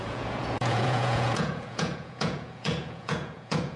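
Hand hammer striking hard: six sharp blows in steady succession, about two a second, each with a short ring.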